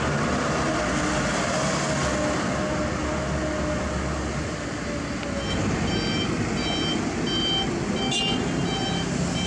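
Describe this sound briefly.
Diesel dump truck engine running while a truck backs up.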